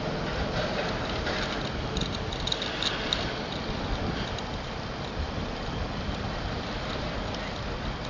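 Bicycle riding over asphalt: steady wind rumble on the microphone and tyre noise, with scattered light rattling clicks.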